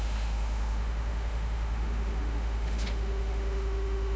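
Engine of the machine lifting the tank running steadily, with a steady whine coming in about a second in and shorter tones shifting in pitch beneath it.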